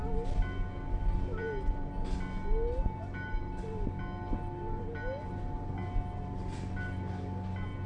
bells from Saint Vitus and Strahov Monestary